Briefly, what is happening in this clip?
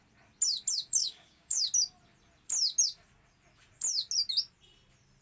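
Caged white-eye (pleci) giving its double call.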